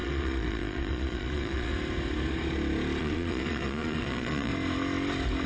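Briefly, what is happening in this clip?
Yamaha TW200 dual-sport motorcycle's single-cylinder four-stroke engine running over a rough dirt trail, its pitch rising and falling with the throttle.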